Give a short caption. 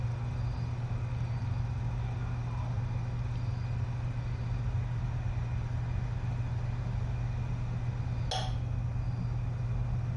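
Steady low hum over an even background hiss.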